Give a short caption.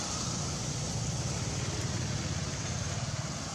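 A motor vehicle passing.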